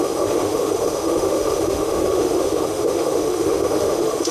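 Steady hum and hiss inside a car cabin, with a few faint straw sips, then a few sharp clicks near the end.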